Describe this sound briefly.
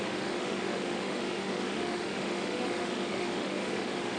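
Laser cutter running as it cuts through half-inch birch plywood: a steady mechanical hum with a few held tones, one of which wavers slightly now and then.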